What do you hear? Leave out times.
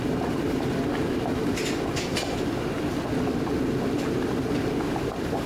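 Large pot boiling over a gas burner: a steady rumbling bubbling.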